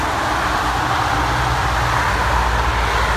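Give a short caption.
Steady highway traffic noise: tyres and engines of cars and tractor-trailers passing, with a strong low rumble.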